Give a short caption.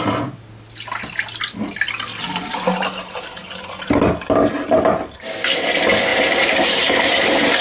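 Short grain rice being washed by hand in a ceramic bowl.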